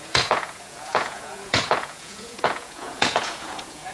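Hand hammering on a building site: about nine sharp, ringing blows, several coming in quick pairs, spaced roughly half a second to a second apart.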